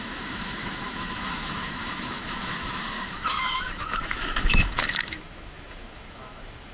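Scooter ride noise on a helmet camera with a thin steady whine that stops about three seconds in, then a sharp knock and brief clatter a little later as the scooter collides with another scooter cutting across its path.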